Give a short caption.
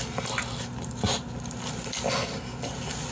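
Close-miked eating of jokbal (braised pig's trotters): chewing and biting.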